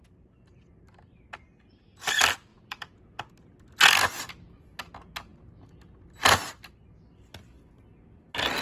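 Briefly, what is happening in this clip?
A series of short clatters, knocks and scrapes as weathered wooden boards and a cordless drill are handled on a concrete slab, with small clicks in between.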